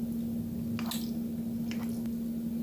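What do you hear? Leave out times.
Wet mouth sounds of a person eating spaghetti: a handful of short squishy smacks and clicks while chewing.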